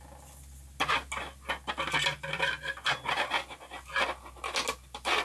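Plastic clicking, scratching and rubbing as a clear plastic display-stand arm is wedged onto a Super7 TMNT Ultimates action figure. There are a few sharper clicks at about two and a half and four and a half seconds in.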